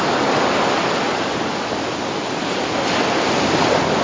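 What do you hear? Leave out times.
Ocean waves washing in.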